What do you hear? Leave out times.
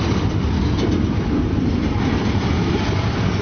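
Loaded log flatcars of a freight train rolling past: a steady, loud rumble and rattle of steel wheels on the rails.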